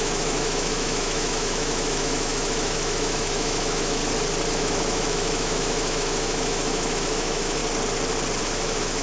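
Giant GB3 vibratory tumbler running, its offset-weight drive on springs shaking a bowl of triangular deburring media: a loud, steady drone with one constant tone over the dense churning noise of the media, unchanging throughout.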